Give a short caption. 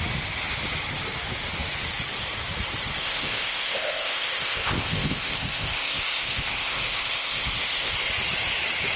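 Narrow-gauge steam locomotive letting off steam: a steady hiss.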